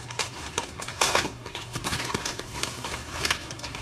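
Packaging crinkling and tearing as a mail package is opened by hand: irregular rustles and crackles, busiest about a second in.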